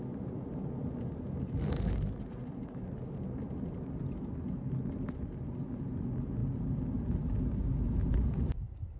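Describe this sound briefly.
A steady low rumble with scattered clicks and knocks.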